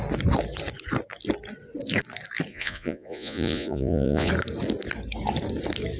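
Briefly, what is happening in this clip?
Close-miked biting and chewing of a crunchy, powdery white substance, with dense crunches and mouth clicks.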